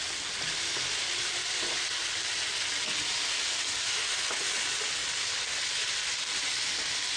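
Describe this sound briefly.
Sliced zucchini sizzling steadily as it fries in a pan, with a few light taps and scrapes of a wooden spatula turning the slices.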